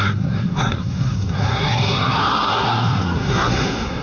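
A person breathing out heavily: a long, faint, breathy exhale, with a short sharper breath near the end.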